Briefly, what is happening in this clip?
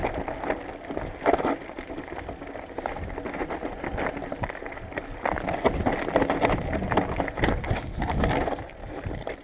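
Mountain bike riding down a rocky dirt trail: tyres crunching over loose rock and gravel, and the bike's chain and frame rattling in quick irregular clicks.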